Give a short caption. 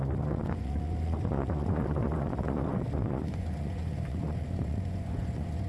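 Motorboat outboard engine running at a steady speed, with wind rushing over the microphone.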